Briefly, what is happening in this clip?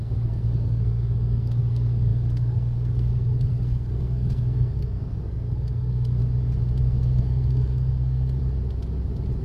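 Car interior noise while driving: a steady low engine and road rumble inside the cabin, its pitch stepping up and down with speed.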